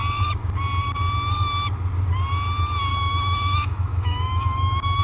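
Juvenile peregrine falcon giving repeated long, slightly rising wailing calls with short breaks between them: one ending about half a second in, then three more. This is the begging wail of a young falcon. A steady low hum runs underneath.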